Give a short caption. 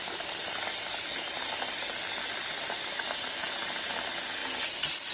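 Kitchen tap running into a glass measuring cup in a sink, the stream splashing as the cup fills.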